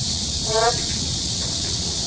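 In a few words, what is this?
frog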